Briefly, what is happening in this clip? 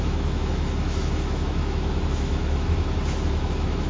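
An off-road vehicle's engine runs steadily at low revs while a few sharp ticks and scrapes come from branches and leaves brushing the body.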